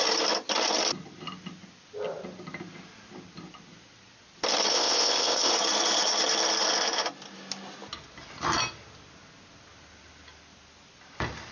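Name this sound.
power tool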